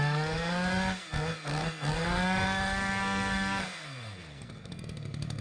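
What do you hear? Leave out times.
Shindaiwa 24cc two-stroke brush cutter engine running just after a pull start.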